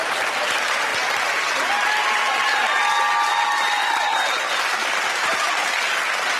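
Studio audience applauding steadily and at length.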